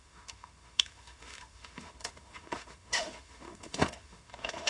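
Handling sounds from a taped cardboard box: scattered light clicks and rustles, with a louder knock about four seconds in.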